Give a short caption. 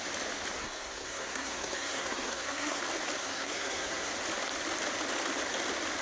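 Wind gusting through the leaves of tall trees ahead of a thunderstorm.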